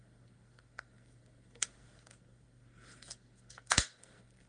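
Handling noise from a USB charging cable and its packaging: a few sharp clicks, a brief rustle about three seconds in, and a loud knock about four seconds in.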